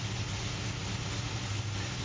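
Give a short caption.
LS3 6.2-litre V8 in a 1970 Chevrolet Chevelle SS idling steadily, running for the first time since the engine swap.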